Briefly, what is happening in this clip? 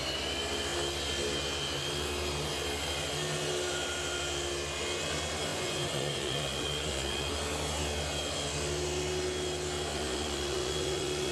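Electric machine polisher running steadily under load, compounding car paint with a microfiber pad; its pitch wavers a little as it is worked across the panel.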